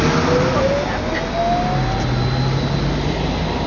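Articulated city bus moving off, its drive whine rising steadily in pitch as it gathers speed over a low, steady engine hum.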